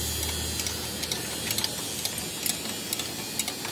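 Light metallic clicks and taps from hand tools working on a truck diesel engine's cylinder head, coming irregularly a few times a second, over a steady hiss.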